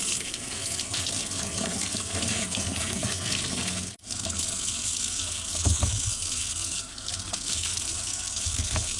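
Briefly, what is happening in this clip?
Kitchen tap running hard into a sink, the water splashing as fresh corn cobs are rinsed under the stream.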